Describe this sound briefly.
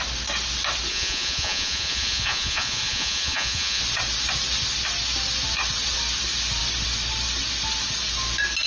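Seasoned grated chicken meat is scraped off a plate with a spoon into a hot nonstick frying pan, with quick clicks and taps of the spoon against plate and pan.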